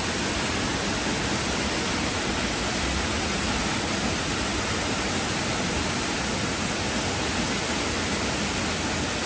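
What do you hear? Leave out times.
Steady rushing of a waterfall and the shallow stream below it, water pouring into the pool and running over stones.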